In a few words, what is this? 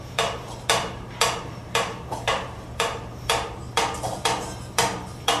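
hammer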